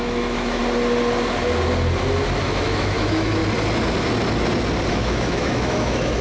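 A train's diesel engine running heavily, the low drone strengthening about one and a half seconds in and then holding steady, with a faint high whine slowly rising in pitch above it.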